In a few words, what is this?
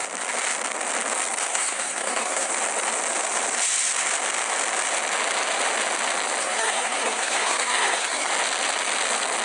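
motorcycle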